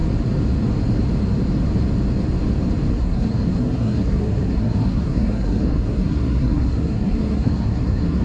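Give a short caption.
Steady in-flight cabin noise of an Airbus A320 jet airliner: an even low rumble that does not change.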